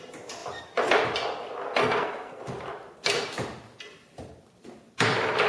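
Foosball table in play: the ball and the rod men knocking hard against the table, a handful of sharp knocks that each ring out briefly.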